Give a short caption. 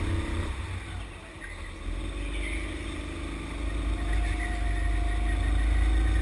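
Sodi rental go-kart engine, heard from on board, running hard around the track: its pitch climbs as it accelerates and drops back as the throttle lifts for each corner, again and again.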